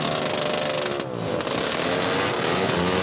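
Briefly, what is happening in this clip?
Motorcycle engines running and revving as they pass, the pitch rising and falling several times.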